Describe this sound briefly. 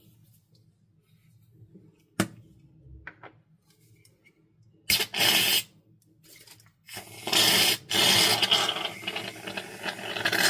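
Gillette shaving foam spraying from an aerosol can into a plastic bowl.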